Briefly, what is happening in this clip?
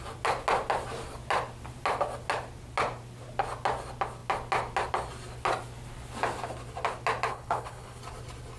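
Chalk writing on a blackboard.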